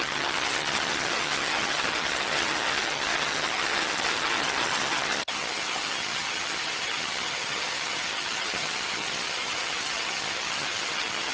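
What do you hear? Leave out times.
Heavy rain pouring down in a dense, steady hiss.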